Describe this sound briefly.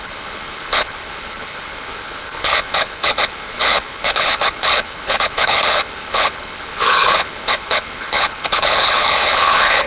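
Steady loud hiss like radio static.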